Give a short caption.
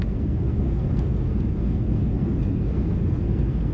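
Steady low rumble of a jet airliner taxiing, heard from inside the cabin: engine and rolling noise with no change in pitch or level.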